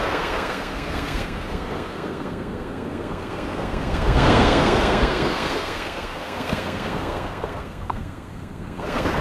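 Small surf breaking and washing up the beach, swelling louder twice, with wind rumbling on the microphone.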